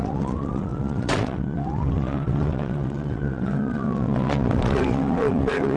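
Police car siren wailing in slow rising and falling sweeps, heard from inside the pursuing patrol car over its engine and road noise, with a few sharp clicks.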